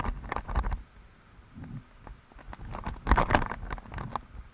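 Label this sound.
footsteps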